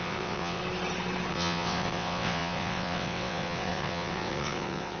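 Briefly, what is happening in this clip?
Toyota 1ZZ-FE 1.8-litre VVT-i inline-four petrol engine idling steadily, heard up close in the open engine bay.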